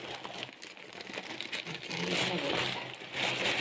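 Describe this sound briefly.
Plastic shipping bag crinkling and rustling in uneven bursts as hands dig through it and pull it open.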